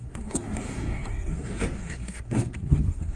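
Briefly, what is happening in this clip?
Irregular light taps and knocks on a small boat as a fishing handline is hauled in hand over hand, over a low rumble.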